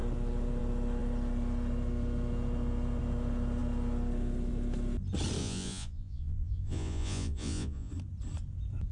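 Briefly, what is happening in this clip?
Outdoor air-conditioner condenser switched on.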